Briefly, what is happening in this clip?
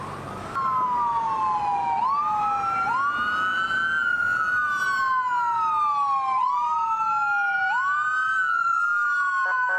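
Emergency vehicle sirens on the road.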